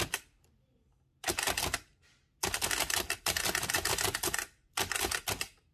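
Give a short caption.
A Bennett type-cylinder (single-element) typewriter being speed-typed: a fast, continuous clatter of keystrokes, broken by a few short pauses.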